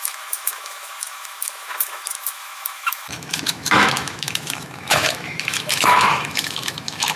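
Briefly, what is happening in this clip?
Chef's knife chopping an orange-fleshed melon on a plastic cutting board: runs of quick, even taps of the blade on the board, with a few louder single knocks in between.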